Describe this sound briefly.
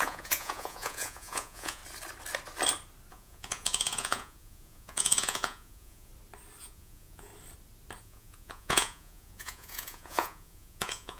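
Sticks of chalk clicking and clinking against one another as they are picked up and laid down on each other. Irregular sharp taps come between short stretches of scraping where chalk slides over chalk.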